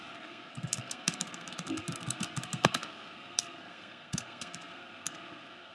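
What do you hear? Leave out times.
Typing on a computer keyboard.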